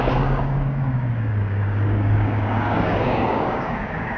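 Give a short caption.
City street traffic: a run of cars passing close by, each rising and fading as it goes past.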